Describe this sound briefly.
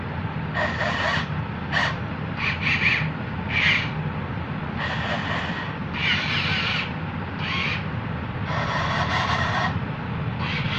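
Small yellow plastic gear motors of a homemade wooden RC tractor running with a steady low hum, broken by a dozen or so short, irregular squeals and scrapes as the toy crawls along.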